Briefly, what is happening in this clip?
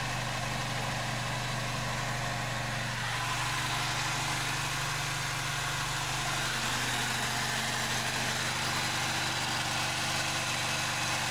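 Daihatsu Hijet truck's 547 cc engine idling steadily.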